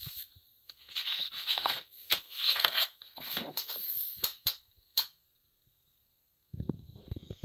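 Glossy pages of a large coffee-table photo book being turned and handled: paper rustling and crinkling with a few sharp paper snaps, then a pause, then some low handling thumps near the end.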